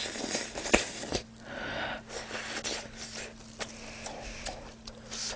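Close-miked chewing and mouth smacking on a bite of spicy sauced pork rib, with sharp puffs of breath out through the mouth against a hot mouthful. A faint steady hum runs underneath.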